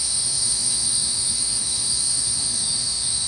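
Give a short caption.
Cicadas singing in the trees.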